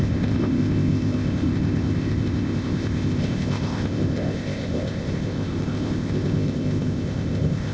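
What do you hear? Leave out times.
A column of motorcycles riding past in a steady stream, their engines a continuous loud rumble.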